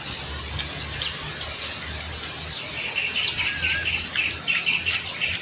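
Outdoor birds chirping, with a quick run of repeated short chirps, about four a second, starting about halfway through, over a low steady background rumble.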